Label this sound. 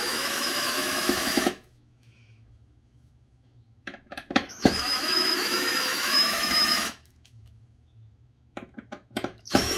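cordless drill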